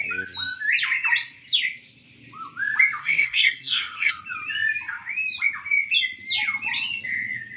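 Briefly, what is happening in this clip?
A songbird singing loudly in a varied stream of chirps, rapid trills and downward-sliding whistles, coming in runs separated by short pauses.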